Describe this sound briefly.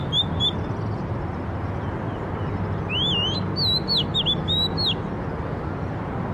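A songbird singing in four bursts of quick whistled phrases, over a steady low background rumble.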